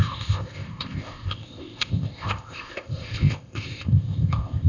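A person chewing a mouthful of rice and snail meat close to the microphone, with irregular wet mouth clicks.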